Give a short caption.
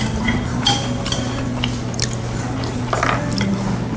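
Eating at a table: chewing with a handful of short, sharp clicks and clinks of utensils against dishes, over a steady low hum.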